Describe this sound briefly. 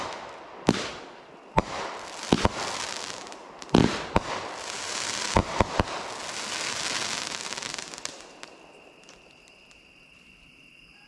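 Dominator 'Desert Oasis' 16-shot 200-gram firework cake firing.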